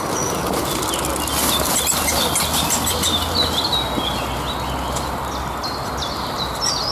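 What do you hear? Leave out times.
Songbirds chirping and singing in short bursts, several times over, against a steady outdoor background hiss.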